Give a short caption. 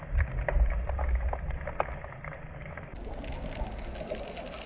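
Muffled water noise picked up by a camera underwater, with low thumps and scattered sharp clicks.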